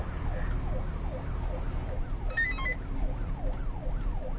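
Fire engine's siren in a fast yelp, its pitch rising and falling two to three times a second, heard from inside the cab over the steady low rumble of the truck's engine and road noise.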